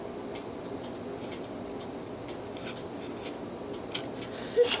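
A clock ticking steadily, about two ticks a second, over a steady low room hum. A single sharp clink near the end.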